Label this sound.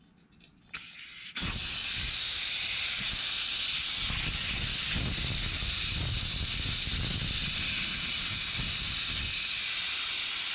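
compressor drain valve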